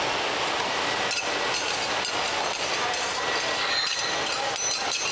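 A metal spatula scraping and clinking against a steel teppanyaki griddle, in a quick irregular series of sharp clicks, over a steady hiss.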